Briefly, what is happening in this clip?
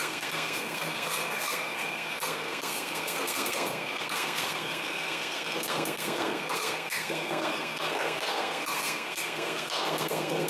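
Two metal spatulas chopping and scraping rolled-ice-cream mixture on a frozen steel cold plate.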